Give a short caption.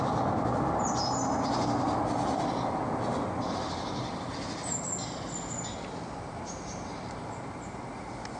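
Outdoor ambience with birds calling now and then.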